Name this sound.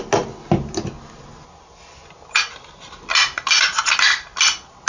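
marble run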